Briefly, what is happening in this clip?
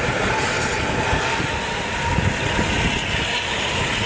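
Heavy road traffic with large intercity buses running close by, engine noise under a steady high whine.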